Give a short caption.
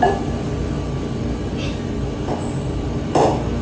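An egg being knocked against the rim of a mixing bowl to crack it open for separating: a few sharp taps.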